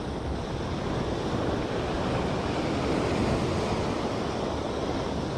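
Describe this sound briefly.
Sea surf breaking and washing over the rocky shore close by, a continuous loud rush, with wind rumbling on the microphone.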